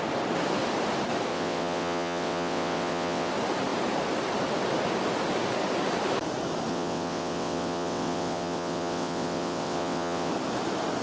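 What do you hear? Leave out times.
Mountain stream and waterfall water rushing and splashing over rock steps, a steady loud rush.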